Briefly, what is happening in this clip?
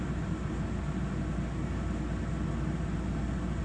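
Steady low hum inside the passenger car of a Taiwan Railway EMU3000 electric multiple-unit train, even and unchanging throughout.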